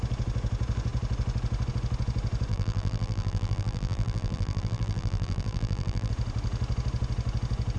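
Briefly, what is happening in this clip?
Motor scooter engine idling steadily, with a few faint clicks early on.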